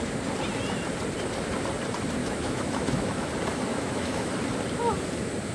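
Shallow rocky stream flowing with a steady rushing hiss, with light splashing of water being waded through. A brief, short pitched cry about five seconds in.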